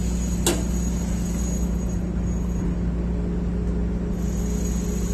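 Steady low machine rumble, like an engine running, with one sharp click a little under a second in.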